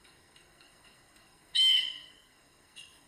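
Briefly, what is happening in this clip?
A caged brinji kelabu bulbul calling.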